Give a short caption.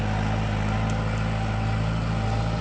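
Kubota M7040 tractor's diesel engine running steadily under load as it pulls a tined cultivator through the soil.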